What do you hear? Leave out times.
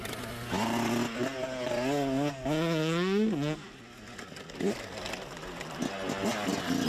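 Kawasaki KX85 two-stroke motocross engine revving up and down repeatedly.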